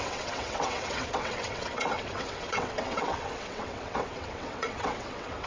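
Spatula stirring chickpeas in a thick masala gravy in a metal pot, clicking and scraping against the pot about once a second, over a steady sizzle from the gravy cooking on the flame.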